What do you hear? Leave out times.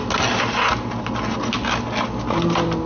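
Plastic brownie-mix pouch crinkling and rattling as it is shaken and tipped to empty the dry mix into a plastic container, in several irregular bursts of crackly clicks.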